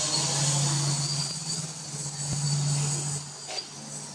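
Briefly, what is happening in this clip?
A quadcopter's four brushless motors (HobbyKing 2210N 1000KV) with APC 9x4.7 props spinning up and flying: a loud buzzing whir with a high whine that rises and falls with throttle.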